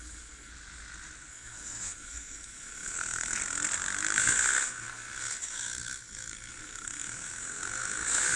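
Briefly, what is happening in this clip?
Onboard sound of an enduro motorcycle riding a dirt track: a continuous rattling clatter and hiss.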